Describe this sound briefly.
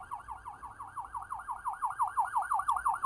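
Emergency vehicle siren sounding a rapid warbling yelp.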